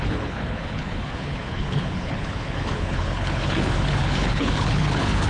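A small van towing a trailer-mounted wood chipper drives up and past, its engine and tyre noise growing steadily louder as it nears, with a few light knocks in the second half.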